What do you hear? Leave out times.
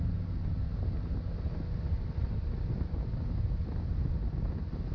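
Motorboat engine running steadily at towing speed, a low drone over the rush of wind on the microphone and churning wake water.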